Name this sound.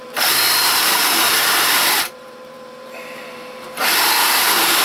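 drill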